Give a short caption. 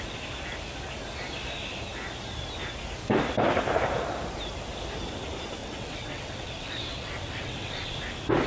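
Distant duck hunters' shotgun shots echoing across the lake.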